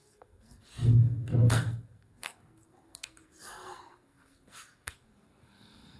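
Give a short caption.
Handling noise at a whiteboard.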